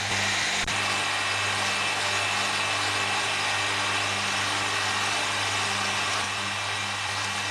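Bench electric motor running steadily with a hum, spinning a wooden sanding wheel while a bamboo spoon handle is pressed against it, with a steady rubbing hiss of wood on the wheel.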